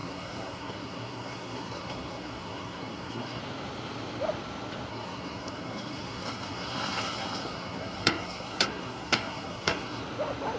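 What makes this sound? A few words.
port ambience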